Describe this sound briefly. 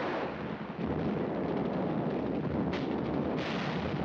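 Continuous battle sound of gunfire and shellfire, dense and almost unbroken, on an old 1940s film soundtrack.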